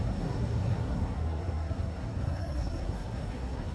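Steady low rumble of street traffic and vehicle engines, with a faint high whine partway through.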